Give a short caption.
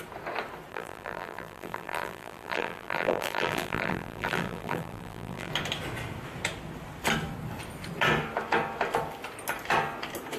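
Hand tools clinking and a ratchet wrench clicking while bolts at a car's front wheel hub are tightened. Irregular metallic clicks throughout.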